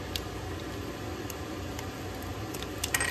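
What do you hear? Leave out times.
Steady low background hum with a few faint metallic clicks as a hand handles the fittings and wiring bracket under the tractor.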